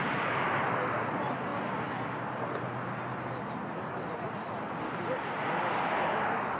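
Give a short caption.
Cars passing on a city street, about four swelling in and fading away one after another, with people's voices in the background.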